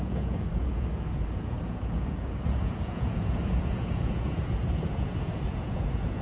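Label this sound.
passenger train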